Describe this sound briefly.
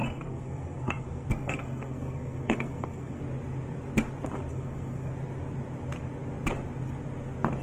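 Wooden rolling pin rolling and knocking on a countertop, giving scattered sharp clicks and taps over a steady low hum.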